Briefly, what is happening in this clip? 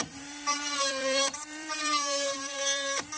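Handheld rotary tool with a small bit grinding into the fibreglass hull-deck joint (gunwale) of a Laser dinghy. Its motor whine drops and wavers in pitch as the bit bites, with several brief breaks as the tool is pressed and eased off.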